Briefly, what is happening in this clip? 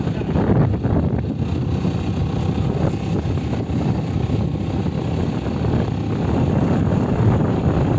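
Steady engine and road noise of a moving vehicle, heard from on board, with air rushing over the microphone.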